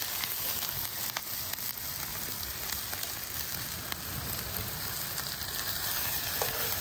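Diced onions and garlic sizzling in butter in a steel pan over a campfire: a steady frying hiss with scattered small pops.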